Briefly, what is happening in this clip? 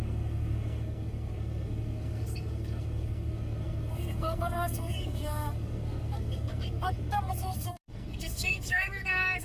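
Semi truck's engine and road noise heard inside the cab at highway speed: a loud, steady low drone, with faint voice-like sounds now and then.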